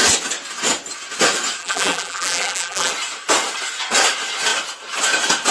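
A wire bird cage being stamped flat by someone jumping on it, the bars clanking and rattling with each landing, about two landings a second.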